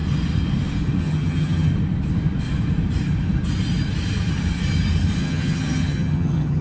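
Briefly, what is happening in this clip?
Double-stack intermodal container cars of a CSX freight train rolling past at steady speed: a steady rumble of steel wheels on rail, with a faint, thin, high wheel squeal coming and going.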